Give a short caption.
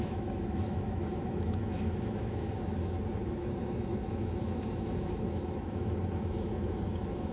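Spray booth exhaust fan running with a steady low hum.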